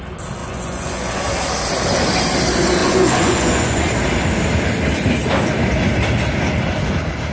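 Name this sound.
freight train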